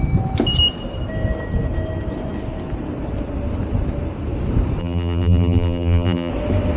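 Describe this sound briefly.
Rumble of a train in a railway station.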